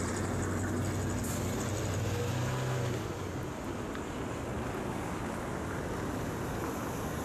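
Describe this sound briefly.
Car traffic on a snowy street.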